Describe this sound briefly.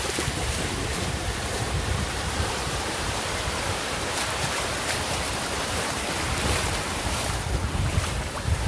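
Small waves breaking and washing in the shallows, with wind buffeting the microphone and the splashing of dogs bounding through the water.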